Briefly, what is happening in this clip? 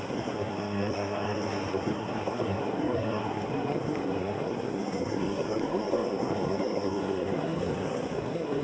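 Lockheed C-130J Hercules' four turboprop engines running as it taxis.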